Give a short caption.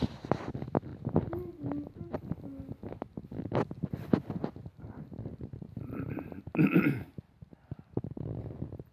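Irregular clicks and knocks of plastic Lego pieces and track being handled on a rug, over low rumbling handling noise on the microphone.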